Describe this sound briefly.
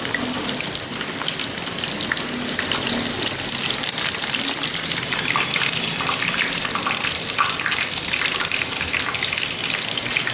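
Gram-flour-battered spinach pakoras deep-frying in hot oil: a steady, dense sizzle and crackle of fine pops.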